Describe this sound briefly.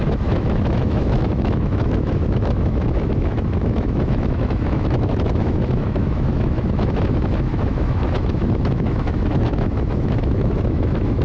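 Wind buffeting the microphone, with the low, steady rumble of a moving train underneath.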